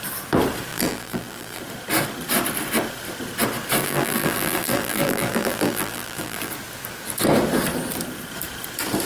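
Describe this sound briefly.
Hand router plane's blade shaving plywood in repeated scraping strokes along a stopped dado, with sharp knocks between strokes as the plane is moved and repositioned.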